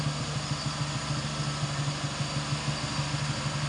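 A heavy cargo truck's diesel engine running at low revs as the truck creeps along in low gear, a steady low drone.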